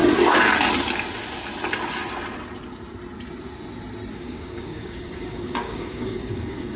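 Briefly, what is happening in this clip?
Kohler Wellworth tank toilet flushing. A couple of knocks come first.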